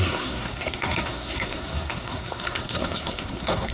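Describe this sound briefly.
Bengal kittens eating dry food from a dish: faint crunching and small clicks throughout, with a few louder clicks now and then.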